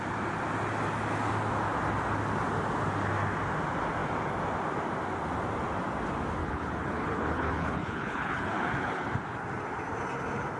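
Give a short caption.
Steady road traffic mixed with a Tatra T3SU tram passing underneath.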